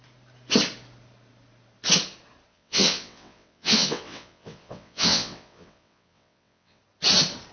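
Dog barking in play: about six short, sharp barks at uneven intervals, each ending abruptly.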